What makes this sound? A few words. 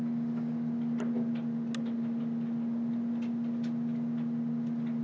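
mouse click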